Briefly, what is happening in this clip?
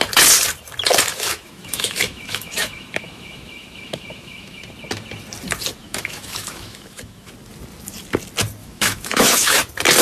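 Slime being kneaded, pressed and stretched by hand, crackling and popping with rapid clicks in irregular clusters.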